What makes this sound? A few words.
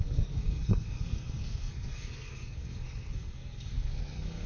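vehicle ride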